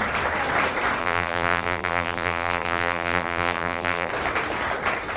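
Audience applauding: many hands clapping in a dense, steady round that begins to thin out near the end.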